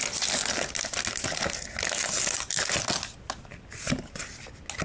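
Foil Pokémon booster pack wrapper crinkling and tearing as it is opened, dense for about three seconds, then a few faint clicks as the cards are handled.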